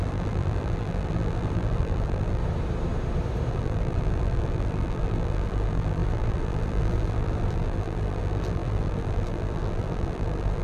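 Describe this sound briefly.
Diesel engine of a 2018 Freightliner Cascadia semi truck heard from inside the cab, a steady low rumble as the truck rolls slowly at low speed.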